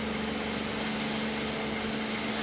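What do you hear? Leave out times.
Steady machine noise from an engine-valve hot-forging (electric upsetting) machine and press at work. A constant hum.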